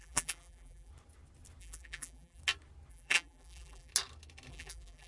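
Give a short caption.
Scattered clicks, taps and clinks of small metal parts and tools being handled on a workbench while an angle grinder is taken apart and fitted.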